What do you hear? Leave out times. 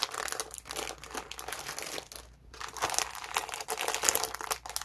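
Clear plastic cellophane sleeves crinkling and crackling as hands handle them and tear one open, dense and loud for most of the first two-thirds.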